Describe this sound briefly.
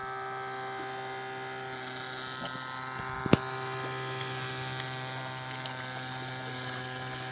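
Small DC motor on a home-made plastic-bottle boat running steadily with an even electric buzz.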